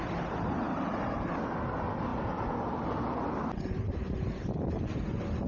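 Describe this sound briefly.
Wind rushing over an action camera's microphone on a moving bicycle, mixed with the noise of car traffic passing on the road.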